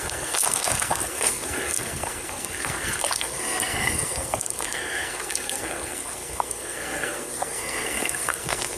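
Small waves lapping quietly against the stones and mangrove roots at the water's edge.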